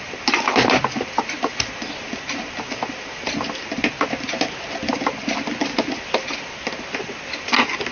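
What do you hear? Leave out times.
Irregular light clicks and knocks of a Black+Decker 12-inch box fan's plastic housing being handled and closed up, with its screws driven back in by screwdriver. A few sharper knocks stand out among the rattling.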